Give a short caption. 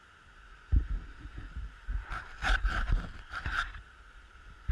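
Muddy flash-flood water pouring down a narrow sandstone chute: a steady rushing noise.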